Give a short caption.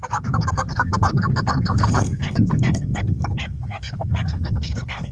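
Chukar partridge calling.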